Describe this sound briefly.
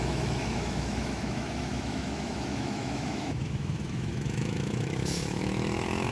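Diesel intercity coaches (Zhongtong and Yutong) driving past one after another on a wet road. Each engine's low drone rises and falls in pitch as the bus goes by, over a steady hiss of tyres on the wet road.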